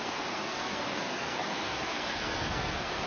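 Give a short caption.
Steady rush of running and falling water from a mountain stream and waterfall.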